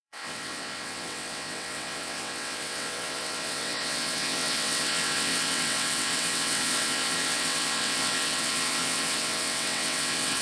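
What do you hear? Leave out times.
30-inch, 28-gauge, 84-feeder sandwich double jersey circular knitting machine running at speed.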